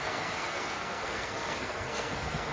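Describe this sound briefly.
Several 4WD electric RC off-road buggies with 13.5T stock brushless motors racing, a shifting mix of high motor whines and squeals.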